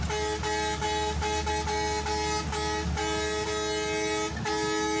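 Bus's air horn with several tones at once, sounded in a run of short blasts about half a second apart and then held for longer blasts, over the low rumble of the engine.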